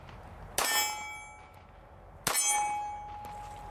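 Two .380 ACP shots from a Walther PD380 pistol, about a second and a half apart, each followed by the ringing clang of a hit steel target. The second ring lingers as a single steady tone.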